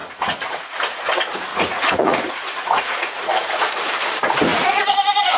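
Goats bleating in a barn, with one clear drawn-out bleat about four and a half seconds in, over a continuous rustling noise.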